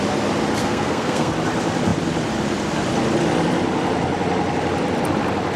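Car engines running steadily as vehicles pull away down the road, a continuous low engine hum under road and air noise.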